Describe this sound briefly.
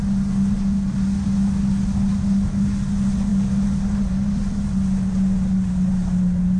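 Yamaha jet ski engine running at speed, a steady hum under heavy wind buffeting on the microphone.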